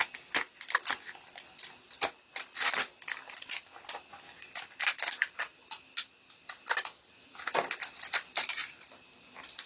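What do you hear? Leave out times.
Scissors snipping and scraping at the plastic shrink wrap of a cardboard box: many irregular sharp clicks from the blades, mixed with short crinkles of the plastic film.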